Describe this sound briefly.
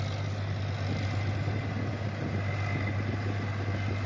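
Diesel tractor engine, an Eicher 380, running steadily.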